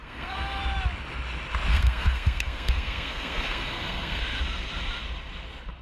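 Skis hissing over snow at speed, with wind buffeting the camera microphone in a steady low rumble and scattered clicks. About half a second in, a short pitched tone rises and falls.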